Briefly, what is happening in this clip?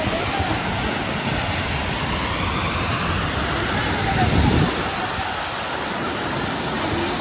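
Steady rushing of a waterfall and the water running through the pool below it.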